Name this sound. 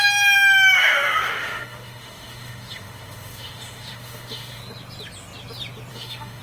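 rooster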